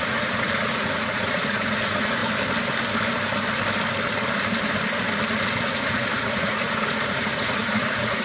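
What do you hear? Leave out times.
A small stream splashing and trickling over mossy rocks in a steady rush of water.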